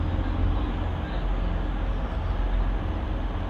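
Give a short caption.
Class 185 diesel multiple unit's Cummins diesel engines running as the train pulls away, a steady low drone.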